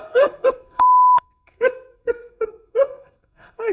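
A man laughing in a run of short, high-pitched bursts about three a second. About a second in, a single steady censor-style beep cuts in for under half a second.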